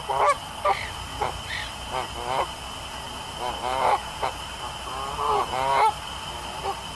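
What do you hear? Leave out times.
Canada geese honking.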